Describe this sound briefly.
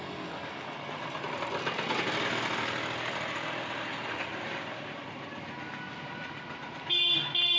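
Street traffic with vehicle horns tooting in short beeps.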